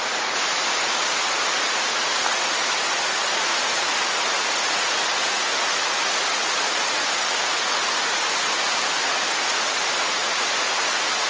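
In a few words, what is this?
noise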